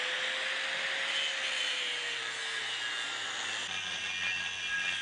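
Corded angle grinder cutting into a steel wheel rim: a steady grinding hiss, with a whining tone that rises slightly, holds, then sags and fades about two and a half seconds in.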